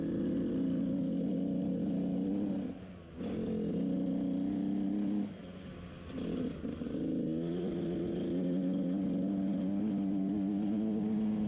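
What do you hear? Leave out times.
KTM SX 125 single-cylinder two-stroke dirt bike engine being ridden, its pitch climbing and falling with the throttle.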